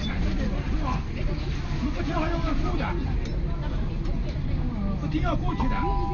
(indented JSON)
{
  "title": "Zhabei District, Shanghai - Line 10 (Shanghai Metro)",
  "date": "2013-11-25 13:09:00",
  "description": "from Hailun Road station to East Nanjing Road station, Binaural recording, Zoom H6+ Soundman OKM II",
  "latitude": "31.25",
  "longitude": "121.48",
  "altitude": "18",
  "timezone": "Asia/Shanghai"
}